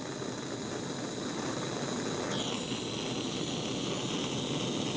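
Propane torch flame burning steadily against a steel disc, a loud, even rushing noise. About halfway through, a higher hiss joins in and holds.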